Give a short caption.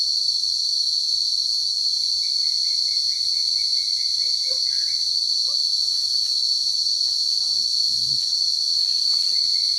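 A steady, high-pitched chorus of insects that never lets up. Faint rustling of footsteps through leafy undergrowth comes and goes beneath it.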